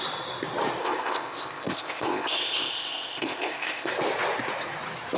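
Tennis rally on an indoor hard court: a string of sharp pops from racket strikes and ball bounces, with shoes squeaking on the court surface twice.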